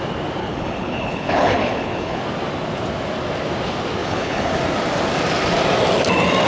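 Steady city street rumble of distant traffic, with a short louder swell about one and a half seconds in and a gradual build toward the end, topped by a brief faint high squeal.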